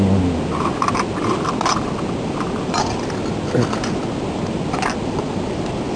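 Steady rushing of river water, with a handful of sharp clicks and crackles over it, the loudest about one and a half seconds in.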